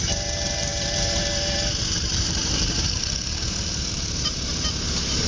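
Small engine of a riding garden tractor running steadily as it pulls a barrel-train ride of children. A held pitched tone sounds for about a second and a half near the start.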